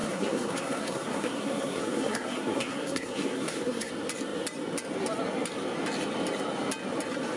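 Metal spatula clacking and scraping against a large flat iron griddle as scrambled egg bhurji is chopped and turned: a quick run of sharp, repeated clacks, about three to four a second and densest in the middle.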